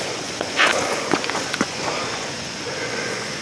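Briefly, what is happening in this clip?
Soft rustling and scattered light crackles and taps from a mushroom being cut free and handled and from movement through leaf litter and grass.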